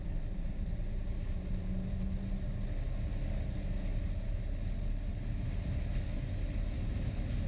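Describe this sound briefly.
A vehicle travelling along a road.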